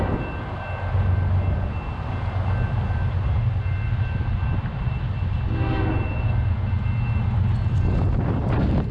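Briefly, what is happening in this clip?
Diesel freight locomotive rumbling close by while sounding its air horn.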